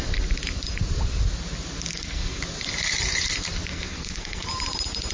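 Fixed-spool reel clicking in runs of quick ticks as a hooked carp is played on a bent rod, over a low rumble.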